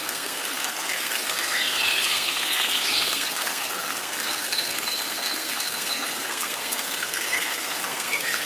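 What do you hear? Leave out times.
Steady trickling-water sound like a small stream.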